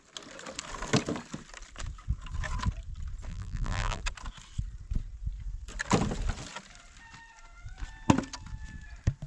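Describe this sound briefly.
Firewood logs being pulled from a woodpile by hand, knocking and clattering against each other in a series of separate wooden knocks.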